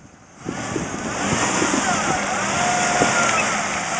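First-generation Ford Explorer's V6 engine running under throttle as the SUV drives through a muddy puddle, with a wash of splashing water. The sound comes in about half a second in and holds steady.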